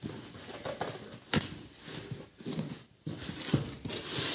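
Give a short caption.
Large steel shears cutting through packing tape on a cardboard shipping box. Irregular snips, clicks and scrapes, with a few longer bursts of crackling tape and cardboard.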